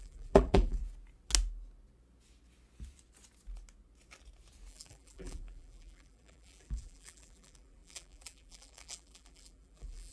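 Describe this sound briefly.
Hands handling a stack of plastic-sleeved trading cards on a table.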